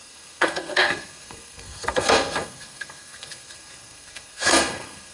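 A 36-inch keyed steel shaft scraping as it is pushed down through a steel shaft collar and the wheel's wooden hub. There are three short scrapes: about half a second in, about two seconds in, and a sharper one near the end.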